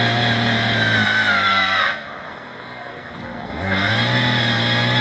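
Petrol-engine earth auger boring a fence-post hole. Its engine runs at high speed, drops back to idle about two seconds in, then revs up again about three and a half seconds in.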